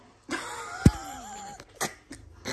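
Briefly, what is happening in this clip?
Two Samoyeds play-fighting.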